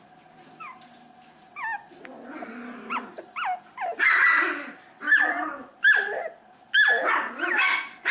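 Miniature schnauzer puppy whining and yelping in short, high-pitched cries that slide down in pitch. The cries are faint at first and become a run of loud yelps about a second apart from halfway on.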